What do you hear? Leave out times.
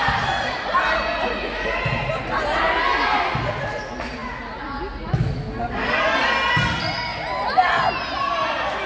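Volleyball rally sounds in a school gym.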